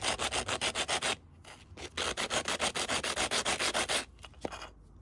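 Small cut tile petal rubbed rapidly back and forth along a 200-grit hand sanding pad, smoothing off its rough nibbled edge. The strokes come in two quick runs with a short pause between, followed by a small click.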